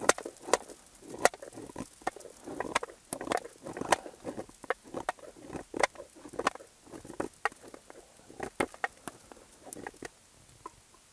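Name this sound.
knife scraping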